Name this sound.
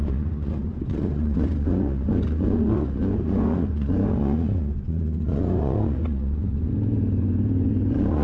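ATV engine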